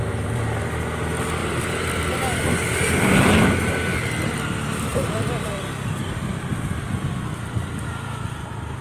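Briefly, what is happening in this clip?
Motor scooter running steadily on the move, its low engine hum under rushing wind noise on the microphone.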